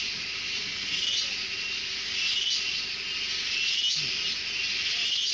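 Steady, high-pitched chorus of forest insects, swelling into a louder shrill pulse roughly every second and a half.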